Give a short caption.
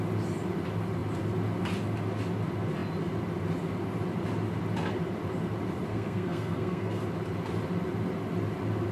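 Steady low machine hum with a few faint ticks and taps.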